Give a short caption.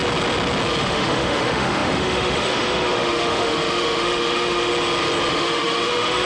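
Octocopter's eight electric motors and propellers running steadily in flight, heard from on board the craft.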